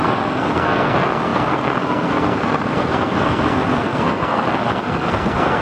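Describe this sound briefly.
Small two-stroke engine of an X18 super pocket bike running at road speed, half buried under heavy wind noise on a helmet-mounted microphone.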